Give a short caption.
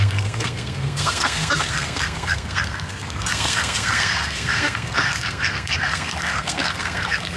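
Ducks quacking over and over, many short calls following one another in quick succession.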